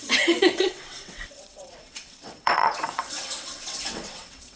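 Kitchen utensils being handled, with one sharp, ringing clink of a metal utensil against a bowl a little past halfway through. A short burst of voice comes near the start.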